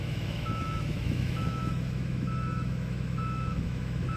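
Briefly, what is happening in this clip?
Motor grader backing up.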